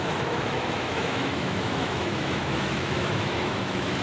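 Engines of many racing pickups and cars running around the track together, a dense steady noise with faint engine notes rising and falling.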